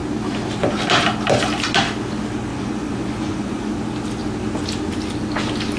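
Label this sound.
utensil on tray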